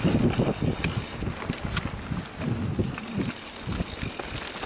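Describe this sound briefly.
Mountain bike ridden over a dirt singletrack, picked up close by the rider's camera: a steady rattle of the bike and tyres over the bumpy ground.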